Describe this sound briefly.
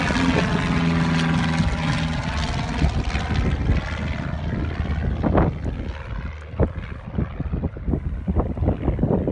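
Light propeller airplane's piston engine running steadily as it flies past low over the runway.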